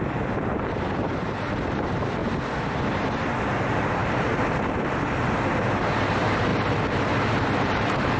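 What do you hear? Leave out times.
Wind rushing over the microphone on a car ferry's open deck while under way, over the steady low drone of the ferry's engines.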